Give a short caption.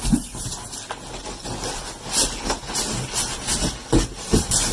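Cardboard boxes scraping and rustling against each other, with several sharp knocks, as an inner guitar box is slid out of its outer shipping carton.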